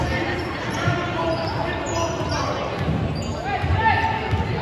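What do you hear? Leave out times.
A basketball being dribbled on a hardwood gym floor during a game, with players' voices calling out throughout.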